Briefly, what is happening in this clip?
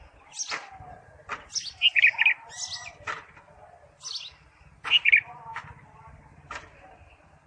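Bulbul calling.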